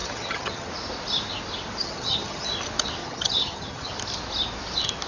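Small birds chirping over and over, with a few light metallic clicks as the brake pad cover plate is fitted onto the motorcycle's front caliper; the sharpest click comes near the end.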